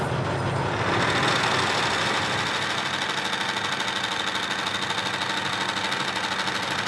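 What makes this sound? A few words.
hobbing machine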